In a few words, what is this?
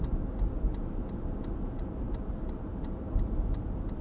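turn signal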